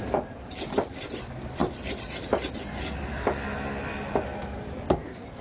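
Large knife cutting through skin-on fish on a wooden chopping block: a rasping, scraping sound as the blade works through skin and flesh, with about eight knocks of the blade striking the block.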